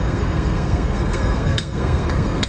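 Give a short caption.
Hand hammer striking a steel drift to knock apart a MAN B&W slide-type fuel valve held in a bench vise.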